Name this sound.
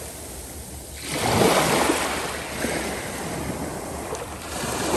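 ocean waves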